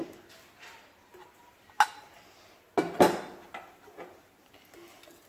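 Metal pressure cooker lid being taken off and handled: a sharp metallic click about two seconds in, a louder clank a second later, then a few light taps.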